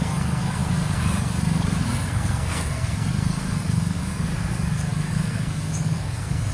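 Steady low outdoor rumble, with a single sharp click near the end before the sound cuts out.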